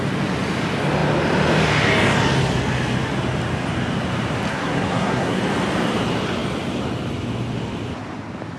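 A car driving past on a city street, swelling to its loudest about one and a half seconds in and then fading, over steady street traffic noise.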